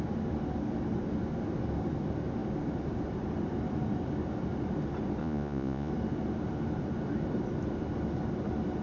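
Steady running rumble heard inside a moving passenger train car: wheels on rails and the train's running gear at speed.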